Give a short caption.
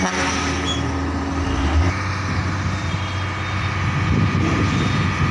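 Diesel trucks running and manoeuvring.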